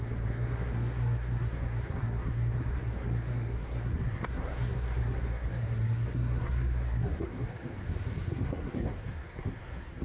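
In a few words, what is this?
boat engine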